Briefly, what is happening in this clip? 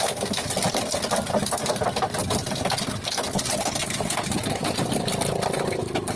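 Rapid, irregular splashing and slapping as freshly netted patin (striped catfish) thrash in the water of a plastic barrel, over a steady low hum.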